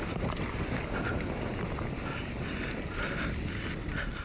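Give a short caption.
Mountain bike descending a dirt trail at speed.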